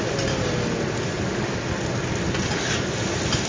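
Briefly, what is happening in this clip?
Fried rice sizzling on a hot steel teppanyaki griddle while metal spatulas scrape, chop and tap against the plate, with scattered sharp clicks.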